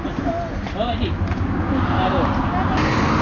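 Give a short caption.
Road traffic: cars going by on a road, with indistinct voices of people around.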